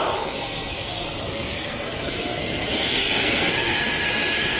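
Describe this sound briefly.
F-22 Raptor's Pratt & Whitney F119 turbofan starting.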